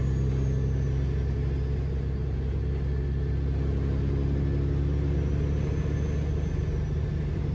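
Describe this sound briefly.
Kenworth W900L semi truck's Caterpillar diesel engine droning steadily from inside the cab while cruising on the highway, with an even haze of road and wind noise over it.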